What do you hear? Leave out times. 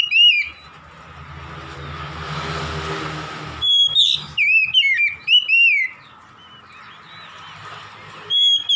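Oriental magpie-robin singing loud, clear whistled phrases of quick rising and falling notes, about six phrases with short pauses between them.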